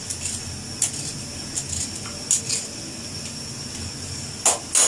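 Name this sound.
vegetable peeler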